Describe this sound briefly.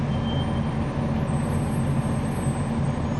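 Cabin sound on board a NABI 40-SFW transit bus, its Cummins ISL9 diesel engine running with a steady low drone.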